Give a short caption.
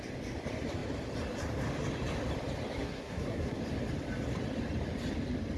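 Enclosed autorack freight cars of a BNSF vehicle train rolling past at close range, with the steady rumble of steel wheels on rail.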